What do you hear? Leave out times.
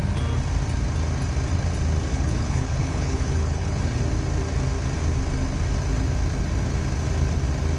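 Motorcycle engine running at a steady speed while riding, with a constant rushing noise over it and no revving or gear changes.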